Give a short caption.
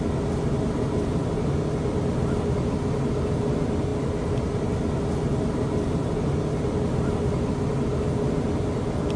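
Passenger train running, heard from inside the carriage.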